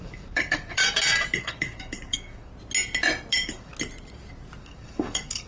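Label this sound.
cutlery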